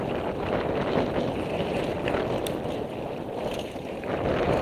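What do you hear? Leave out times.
Wind rushing over the microphone of a camera on a mountain biker descending a dry dirt singletrack, with the tyres rolling over the dirt and a few short clicks and knocks from the bike.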